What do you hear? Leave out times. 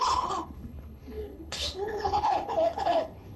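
Small children laughing in several bursts, with some babbling, while playing together.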